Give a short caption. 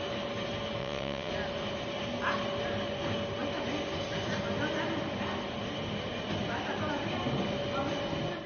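Freight elevator running as its wire-mesh cage descends: a steady mechanical hum with a constant whine.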